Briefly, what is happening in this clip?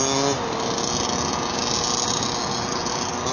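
The 29cc two-stroke engine of a 1:5 scale Baja RC buggy running on the track.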